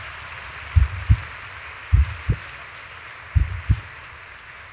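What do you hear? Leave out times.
A heartbeat pulse.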